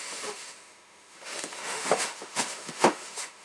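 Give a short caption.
Cinch straps on a 5.11 Rush 72 backpack being pulled and adjusted by hand: nylon webbing and pack fabric rustling.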